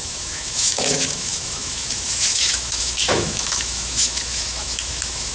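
Lecture-hall room tone during a pause in a talk: a steady low hum with a few faint clicks and soft rustles.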